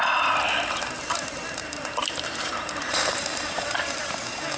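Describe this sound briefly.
A person sipping from a small porcelain cup.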